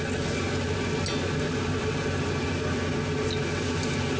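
Pot of hot deep-frying oil sizzling and bubbling steadily, with a few sharp pops, over a steady low hum.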